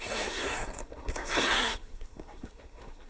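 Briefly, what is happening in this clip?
A man eating square fish cake from kimchi stew.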